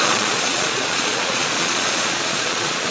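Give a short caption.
Tall single-jet fountain shooting water about 25 metres high, with a steady rush of spray falling back into its basin.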